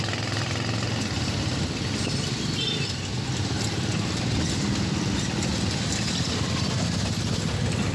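Small motorcycle engines of tricycles (motorcycles with sidecars) and motorcycles running close by in street traffic. It is a steady low engine note that dips a little midway and rises again near the end.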